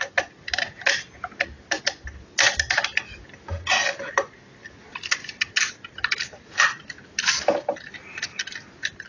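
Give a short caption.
Plastic toy train engine being handled and taken apart by hand with a small screwdriver.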